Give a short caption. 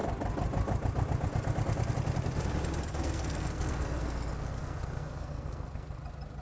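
Eicher ED 210/10 tractor's diesel engine running with an even low chug.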